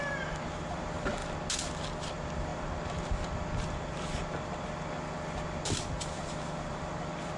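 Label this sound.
bird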